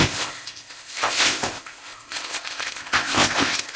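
Shopping being handled: plastic bags and packaging rustle and clatter in three short bursts.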